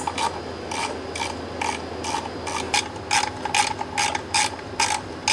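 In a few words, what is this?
diesel engine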